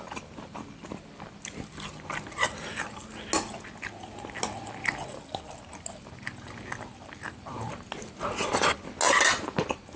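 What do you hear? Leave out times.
Close-up chewing and small mouth clicks of a man eating soft stir-fried angled loofah with egg.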